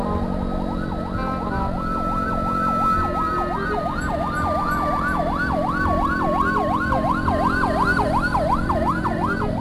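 Ambulance siren in a fast yelp that rises and falls about three times a second, starting about one and a half seconds in. A steady siren tone and the low rumble of motorcycle engines and road noise run underneath.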